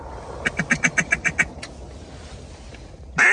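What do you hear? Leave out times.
Mallard hen quacking in two runs.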